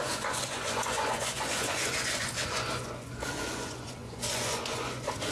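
Knife scraping and slicing a fish fillet away from its skin on a plastic cutting board, in a run of short strokes with a brief quieter pause a little past halfway.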